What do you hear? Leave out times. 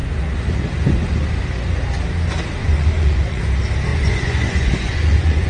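Outdoor ambience of a steady low rumble, with indistinct voices talking in the background.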